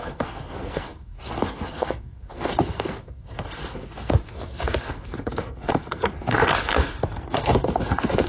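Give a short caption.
Hands opening a cardboard window toy box and its clear plastic insert.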